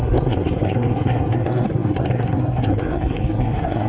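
Motorcycle engine running steadily at an even speed, a low constant hum with scattered sharp ticks over it.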